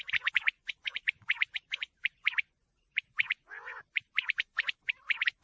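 Female quail calling in quick runs of short, high chirps, with a brief pause about two and a half seconds in. One lower, longer call comes about three and a half seconds in.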